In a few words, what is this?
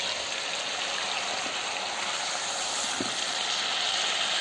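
frying food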